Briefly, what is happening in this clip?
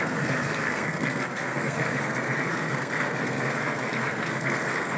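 Steady rain falling: a constant, even hiss of raindrops that holds the same level throughout.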